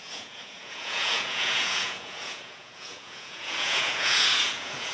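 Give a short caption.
LNER J27 0-6-0 steam locomotive moving off slowly, its exhaust coming as a slow, uneven series of loud hissing steam chuffs with the cylinder drain cocks open.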